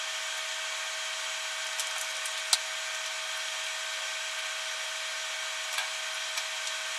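A few sharp clicks and taps of a screwdriver working the stiff chain tensioner screw in a plastic chainsaw side cover, over a steady high hum.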